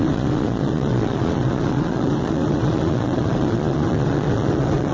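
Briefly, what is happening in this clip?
Pressure washer's engine running steadily at a constant pitch while the machine sprays.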